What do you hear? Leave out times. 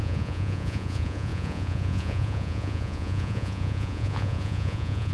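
Steady low engine drone, as of a motor idling, with a faint constant hum above it and no change in pitch or speed.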